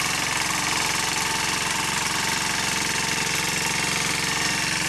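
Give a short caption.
Yağmur YET-510 walk-behind tiller's engine running steadily under load as its tines churn garden soil.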